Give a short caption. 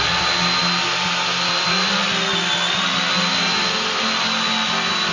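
Homemade portable belt sander driven by an angle grinder, its motor running with a steady high whine.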